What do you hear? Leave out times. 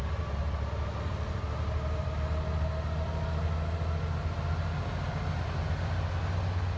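Scania N94UD double-decker bus's rear-mounted diesel engine running under way, heard from the back seats inside the cabin with a deep steady rumble.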